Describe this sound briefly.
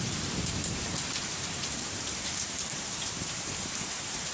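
Heavy rain pouring steadily.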